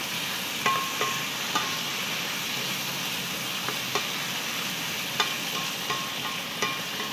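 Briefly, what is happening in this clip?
Beef slices, red onion and garlic sizzling steadily in oil and soy sauce in a frying pan, stirred with a wooden spatula that clicks and knocks against the pan at irregular moments.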